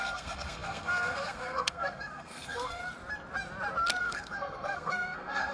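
A flock of geese honking and calling over one another, many wavering calls overlapping continuously, with two sharp clicks, one about two seconds in and one about four seconds in.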